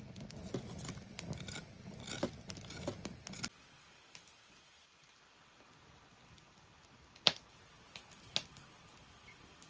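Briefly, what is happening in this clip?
Kitchen work sounds: irregular clicks, knocks and scraping of utensils being handled.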